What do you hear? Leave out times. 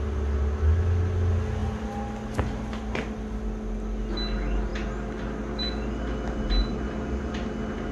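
Touch-panel beeps of a Konica Minolta C227 copier as on-screen buttons are pressed.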